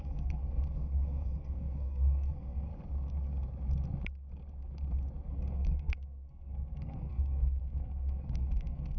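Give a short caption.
Wind rumble on the camera microphone over the rattle and clatter of a 2017 Fuji Jari 1.5 cyclocross bike riding across bumpy grass and dirt.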